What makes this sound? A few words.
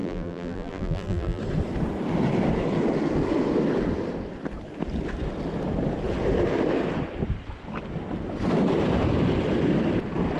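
waves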